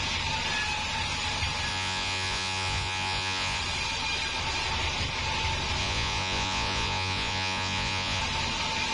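Sawmill band saw running steadily as a long plank of reddish timber is fed through the blade and ripped lengthwise.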